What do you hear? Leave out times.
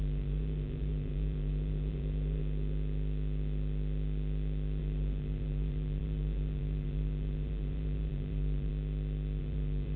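Steady electrical hum: several constant tones, strongest in the low bass, unchanging throughout, with no bird calls.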